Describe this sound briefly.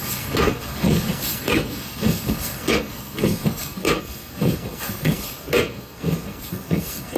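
Metal ladle clanging and scraping against a wok as fried rice is stir-fried and tossed over high heat.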